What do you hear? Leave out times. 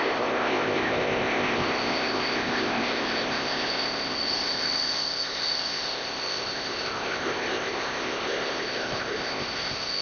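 Passenger train behind an EP07 electric locomotive rolling into the station and slowing, its carriages rumbling past with a steady high-pitched squeal from the braking wheels.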